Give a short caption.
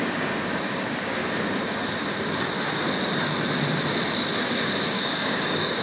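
Norfolk Southern freight train of tank cars and covered hoppers rolling past, its steel wheels clacking over rail joints.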